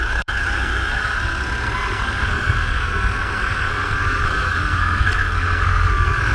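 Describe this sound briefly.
Racing kart heard from onboard.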